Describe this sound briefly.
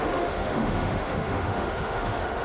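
Docklands Light Railway light-rail train running, a steady rumble of wheels on track with a faint steady whine above it.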